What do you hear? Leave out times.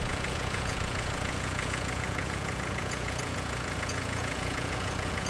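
Vintage tractor engines running steadily while pulling ploughs.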